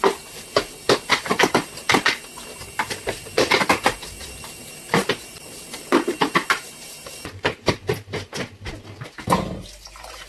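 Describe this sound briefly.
Broom sweeping a wooden floor and stairs.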